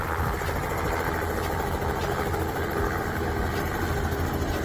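Small helicopter flying low overhead: a fast, steady chop of the rotor blades over a low engine rumble, starting abruptly just after the start.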